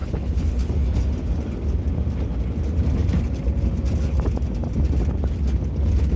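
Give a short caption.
A vehicle driving over a rough, rutted dirt road: a steady low rumble with frequent knocks and rattles as it takes the bumps. Wind buffets the microphone.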